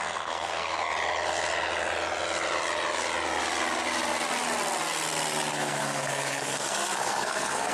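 Cessna 172R's four-cylinder piston engine and propeller at climb power, the plane flying past overhead just after takeoff. The drone grows louder and drops in pitch about four to six seconds in as it passes.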